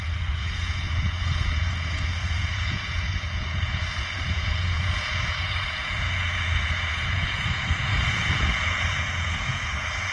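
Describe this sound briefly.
John Deere 6930 tractor's six-cylinder diesel engine running steadily under load while pulling a Marsk Stig tillage cultivator through the soil.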